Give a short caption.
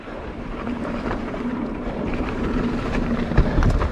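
29er mountain bike rattling down a steep, rutted dirt trail: tyres grinding over dirt and rock.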